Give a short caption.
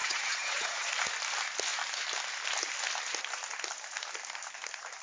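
Audience applause.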